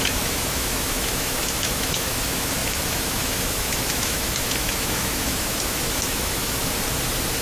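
Computer keyboard keystrokes: separate sharp clicks scattered irregularly, a few at a time, over a steady hiss.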